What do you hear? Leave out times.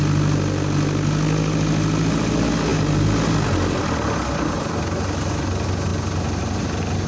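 Off-road vehicle's engine running steadily as it drives slowly over a rough forest dirt track.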